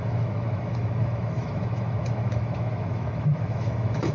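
Steady low hum of room noise, with one sharp click near the end as hands pick up and handle trading cards.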